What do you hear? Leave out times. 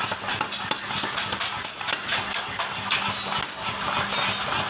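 Rapid, repeated hammer blows on red-hot steel over an anvil, forging a trowel blade, with a steady machine hum running underneath.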